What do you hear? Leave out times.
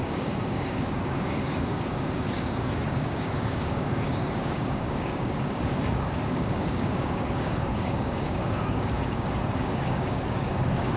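Steady outdoor background noise, with wind on the microphone and a low rumble like distant traffic.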